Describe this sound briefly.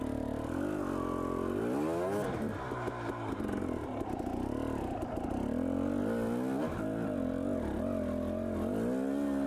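Dirt bike engine revving up and down again and again as the throttle is opened and closed on the trail.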